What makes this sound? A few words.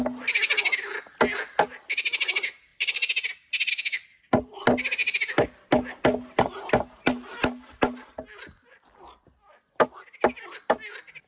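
hammer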